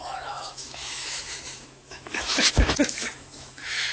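A man's voice murmuring or whispering too softly for words to be made out, then a short cluster of knocks and rustles near the end, the loudest sound here.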